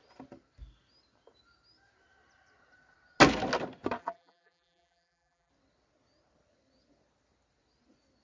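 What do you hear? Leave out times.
Irregular sharp impacts, about five bouts.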